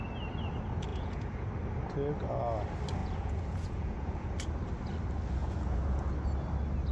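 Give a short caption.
Steady wind rumble on the microphone by open water, with a few faint bird chirps and occasional small clicks from handling a spinning rod and reel.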